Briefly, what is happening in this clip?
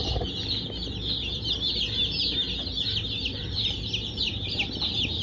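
A crowd of baby chicks peeping continuously, many high chirps overlapping into a steady chorus.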